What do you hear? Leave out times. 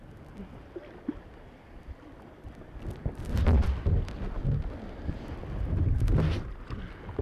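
Rumbling buffeting on the microphone: three loud low bursts.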